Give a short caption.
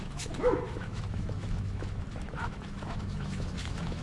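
A dog giving short, high-pitched whining calls in quick runs of three to five, over and over.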